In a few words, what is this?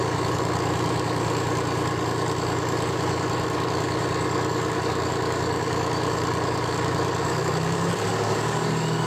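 diesel engine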